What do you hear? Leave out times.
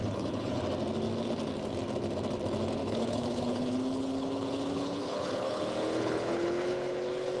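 Gasoline engine of an open-class 4x4 pulling truck at high revs under full load, dragging a weight-transfer sled.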